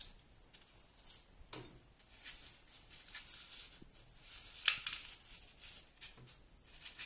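Small kitchen knife cutting and scraping inside a firm green apple to hollow out the core: irregular crisp scrapes and crunches, the sharpest near the start and about four and a half seconds in.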